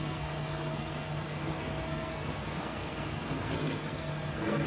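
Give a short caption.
Mazak SQT 100 M CNC lathe running with no workpiece.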